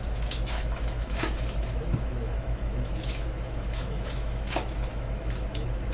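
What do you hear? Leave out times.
Foil wrappers of SPx hockey card packs crinkling and crackling in short bursts as they are torn open by hand and the cards slid out, over a steady low hum.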